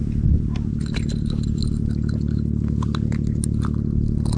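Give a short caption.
Small boat's outboard motor idling steadily.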